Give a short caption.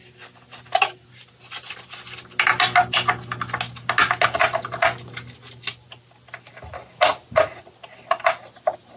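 Small screwdriver and fingers working at the screws under a wooden chair's seat frame: scattered clicks, taps and short scrapes as the screws are turned and handled.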